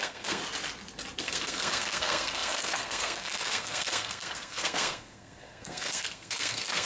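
Project bags crinkling and rustling as they are handled, with one sharp click about four and a half seconds in followed by a brief lull.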